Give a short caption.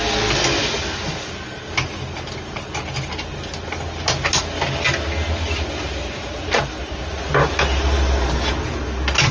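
Plastic covers and side panel of an HP LaserJet 1020 Plus printer being handled and pried off by hand: irregular clicks, knocks and scraping.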